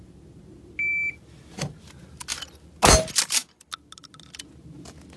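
A shot timer's start beep, then about two seconds later a single blast from a 12-gauge Mossberg Shockwave pump gun firing 00 buckshot, followed by a few quick clacks.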